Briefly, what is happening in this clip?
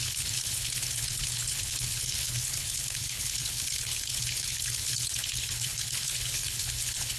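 Wood fire crackling in a fireplace: a constant dense patter of small pops and snaps over a steady low rumble.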